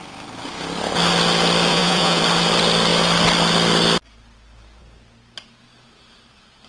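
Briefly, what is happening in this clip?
Wilesco D430 toy steam traction engine running, heard in several short clips cut together, with jumps in level between them.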